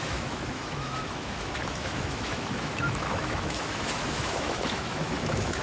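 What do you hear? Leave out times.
Sailing-ship ambience below deck: a steady wash of sea and wind, with faint scattered creaks and ticks.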